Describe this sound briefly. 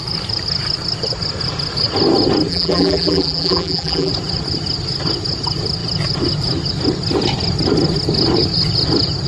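Hands swishing and sloshing insects in water in a metal basin, with dribbles and small splashes, over a steady high pulsing insect drone.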